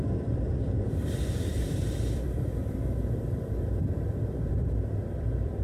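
Running rumble of a Meitetsu Panorama Super electric train heard from inside its front passenger cabin, steady and low, with a brief hiss about half a second in.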